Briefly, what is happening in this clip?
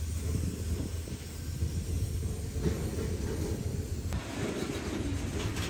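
Freight cars rolling past on jointed track.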